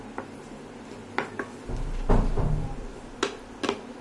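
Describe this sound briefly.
Spatula clacking and scraping against a wok while noodles and scrambled egg are tossed and stirred: a string of sharp taps.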